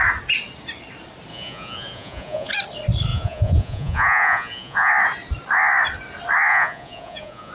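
Crow cawing: one harsh caw right at the start, then four caws in a steady row a few seconds later. A few low thumps come just before the row of caws.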